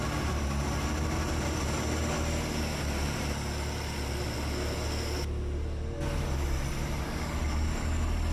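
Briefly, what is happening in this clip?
Perodua Kancil's freshly overhauled three-cylinder engine running steadily at idle.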